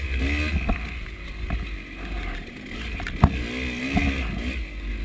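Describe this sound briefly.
Two-stroke KTM 300 dirt bike's engine, heard from on the bike, revving up and down repeatedly as it is ridden. Frequent knocks and rattles come from the bike going over rough ground.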